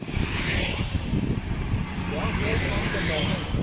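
Rumbling wind noise on the microphone from a moving vehicle travelling along a road, with a faint steady low engine tone; it starts abruptly.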